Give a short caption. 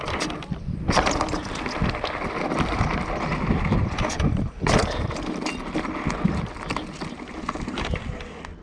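Rockrider mountain bike ridden over a dirt track: a steady rush of tyres rolling on dirt and gravel, with the bike rattling and about four sharp knocks from bumps or landings.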